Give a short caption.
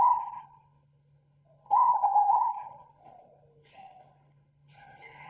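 Zebra dove (perkutut) cooing.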